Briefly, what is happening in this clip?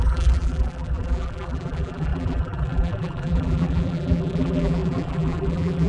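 Steady motor-vehicle engine drone and road noise while riding in heavy city traffic, with a diesel bus running close alongside.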